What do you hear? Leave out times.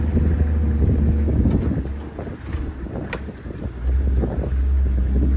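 Off-road 4x4 engine and drivetrain running over a rough dirt track, heard from inside the vehicle as a loud low drone.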